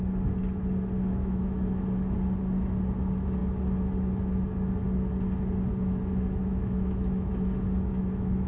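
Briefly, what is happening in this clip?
Steady cabin noise of a CRJ-200 regional jet taxiing, its rear-mounted GE CF34 turbofans at idle: a strong constant low hum over a rumbling drone.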